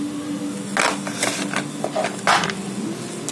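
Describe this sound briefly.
Cardboard packaging and small items being handled and set down on a wooden table: scattered clicks, taps and light knocks, with a faint steady hum underneath.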